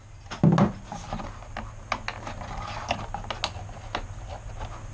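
Two sharp snaps about a second apart, a Leatherman Surge's wire cutters clipping through bamboo skewer, followed by lighter scattered clicks and taps.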